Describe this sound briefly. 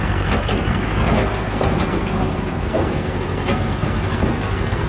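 Mahindra 575 DI tractor's four-cylinder diesel engine running steadily while its hydraulic tipping trailer is raised to dump soil, with a few sharp knocks and clatters over the engine sound.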